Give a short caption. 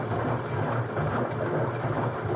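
LG Direct Drive front-loading washing machine tumbling its empty drum during a hot-water cleaning cycle.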